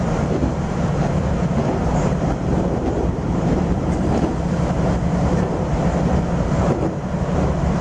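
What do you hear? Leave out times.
AN8800-series diesel railcar running at speed, heard from inside the cabin: a steady diesel engine drone under continuous wheel-on-rail noise.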